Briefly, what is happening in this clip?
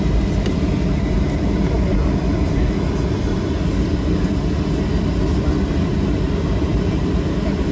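Steady low rumble of a Boeing 737-800 airliner, with a faint steady whine above it.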